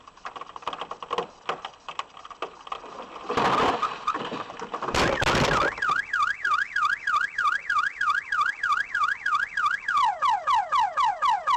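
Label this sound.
car alarm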